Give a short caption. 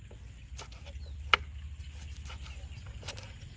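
Kitchen knife chopping through a root on a wooden cutting board.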